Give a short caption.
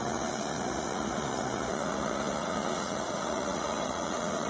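Heavy rain hissing steadily.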